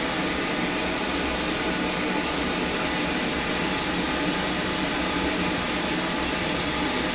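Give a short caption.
Steady machine noise: a continuous whir and hiss with several steady hum tones, unchanging throughout.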